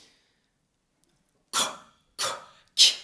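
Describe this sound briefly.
A performer's voice used as breath sound.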